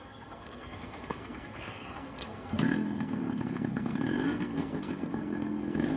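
Yamaha RX100's two-stroke single-cylinder engine, breathing through its original stock silencer, being kick-started: it catches suddenly about three seconds in and then runs, its pitch rising and falling with small blips of the throttle.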